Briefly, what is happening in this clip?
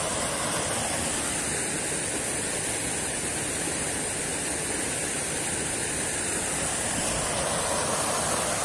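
Steady rush of falling, splashing water at a water wheel.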